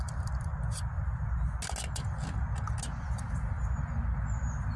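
Small knife scoring an X into the hard shell of a chestnut on a bamboo cutting board: a few sharp clicks and cracks, a cluster about two seconds in and another about a second later, over a steady low background rumble.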